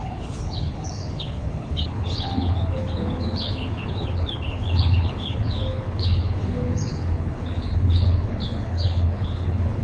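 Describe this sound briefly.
Many small birds chirping at once, short high chirps overlapping throughout, over a low background rumble.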